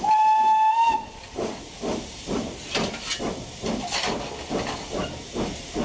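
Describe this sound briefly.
BR Standard Class 9F 2-10-0 steam locomotive working a train: a steady loud hiss of steam.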